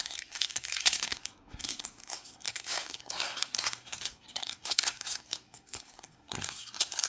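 Foil wrapper of a Topps Chrome baseball card pack being torn and peeled open by hand: a run of crinkling and crackling, with a brief lull near the end.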